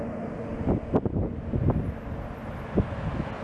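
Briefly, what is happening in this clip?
City transit bus going by and pulling away.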